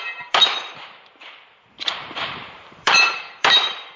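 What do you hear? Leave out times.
Handgun shots fired in quick strings.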